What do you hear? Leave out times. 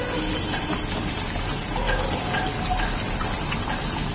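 Samosas deep-frying in hot oil over a low flame.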